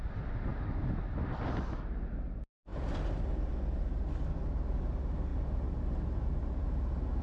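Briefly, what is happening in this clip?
Wind buffeting the microphone of a moving vehicle.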